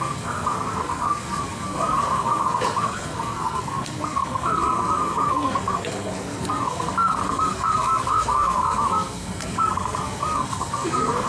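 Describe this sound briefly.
A chorus of many caged zebra doves (perkutut) cooing, their trilled calls overlapping almost without a break, with short lulls now and then.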